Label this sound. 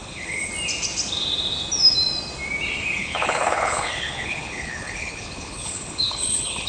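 woodpecker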